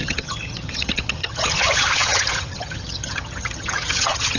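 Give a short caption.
Shallow muddy water splashing, sloshing and trickling in irregular bursts as hands grope along the bottom for fish and pull out clumps of water plants.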